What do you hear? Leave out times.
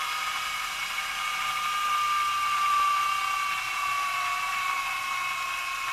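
High-pitched electric whine from the walking cube robot's motor, several steady tones that slowly sink in pitch.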